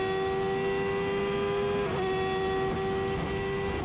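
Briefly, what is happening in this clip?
Onboard sound of an F1000 formula car's 1000cc motorcycle-derived engine at racing speed.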